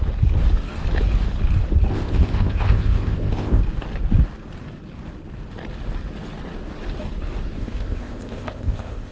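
Wind buffeting the microphone as a Specialized Pitch mountain bike rides a dirt desert trail, with scattered clicks and rattles from the tyres and bike over the rough ground. The wind rumble drops off sharply about halfway through, leaving the quieter trail noise.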